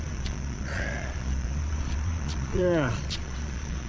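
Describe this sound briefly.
Crickets chirring steadily in a high, even drone.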